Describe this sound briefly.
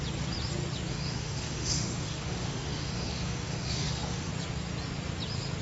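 Outdoor ambience: a steady low rumble with many short bird chirps scattered through it and a faint, steady high-pitched insect drone.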